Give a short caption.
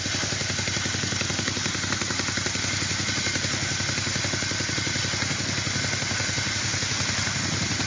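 Helicopter engine and rotor running steadily, heard on board: a constant hum with a fast, even beat.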